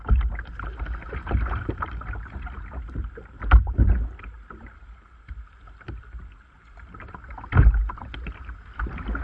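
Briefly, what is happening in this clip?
Kayak moving through river riffles, heard from the deck: water splashing and slapping against the hull with irregular splashes and knocks, coming in bursts with quieter stretches between.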